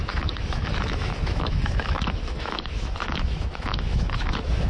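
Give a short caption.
Footsteps on lake ice, a steady run of clicks and scuffs as someone walks across the ice, with wind rumbling on the microphone.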